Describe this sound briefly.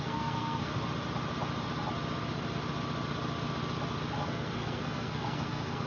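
Steady mechanical drone like a running engine or motor.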